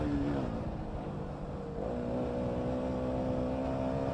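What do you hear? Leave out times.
KTM Duke 200 single-cylinder engine heard from the rider's seat, revving up and falling back over and over as the rider accelerates, changes gear and rolls off through the bends, over wind rush.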